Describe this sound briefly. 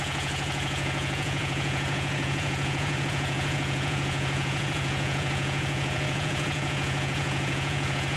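Bandsaw mill sawing a teak log lengthwise: a steady mechanical drone from the saw's drive with the hiss of the blade cutting through the wood.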